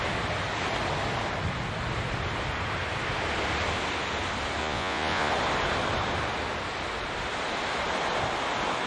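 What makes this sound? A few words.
sea waves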